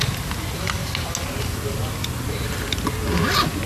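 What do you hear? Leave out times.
Newborn macaque suckling at its mother's nipple: scattered sharp irregular clicks over a low steady rumble.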